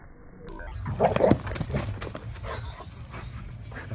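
Pit bull playing roughly with a fluffy toy on grass: a short, loud sound from the dog about a second in, followed by a run of quick clicks and rustles as it shakes and tugs at the toy. The first moment sounds muffled before the sound turns clear.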